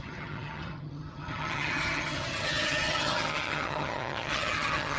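A can of Great Stuff expanding spray foam hissing as foam is pushed out through its straw nozzle. The hiss breaks off briefly about a second in, then runs on steadily and louder.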